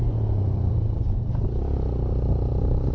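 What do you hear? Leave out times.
A motor vehicle driving along, heard from on board: engine rumble mixed with road and wind noise.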